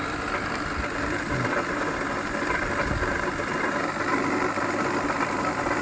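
Old Cooksley belt linisher running steadily, its electric motor driving the belt through V-belt pulleys with a low, even hum. It is nice and quiet when running.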